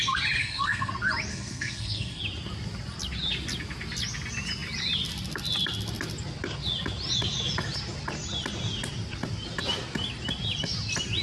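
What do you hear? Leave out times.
Small birds chirping throughout.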